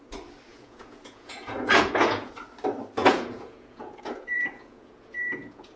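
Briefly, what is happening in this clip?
Two knocks from the microwave oven's door being worked.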